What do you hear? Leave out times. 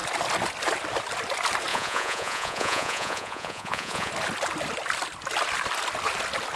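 Wind buffeting the microphone over choppy lake water splashing and lapping around a small boat, a steady rushing noise that rises and falls.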